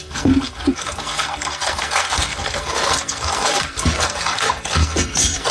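Thin clear plastic bag crinkling and rustling in the hands as it is cut open with a utility knife, a dense run of small crackles.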